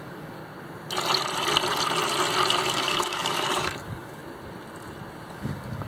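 Water running from a gravity-fed sink's stainless spout into a plastic bucket. The ball valve opens about half a second in, and the flow shuts off abruptly about three seconds later.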